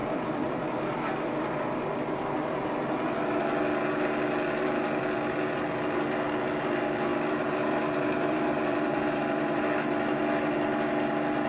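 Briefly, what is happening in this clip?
Helicopter engine and rotor noise heard from inside the cabin.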